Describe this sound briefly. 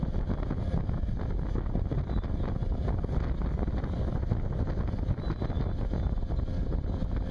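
Motorboat running fast across open water: steady engine and water noise, with wind buffeting the microphone.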